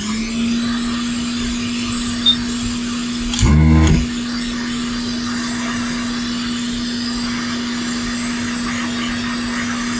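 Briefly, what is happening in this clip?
Hot air rework station's blower spinning up.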